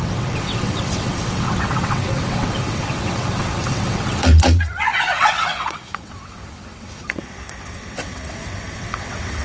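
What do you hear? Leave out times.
Steady outdoor background with scattered small clicks.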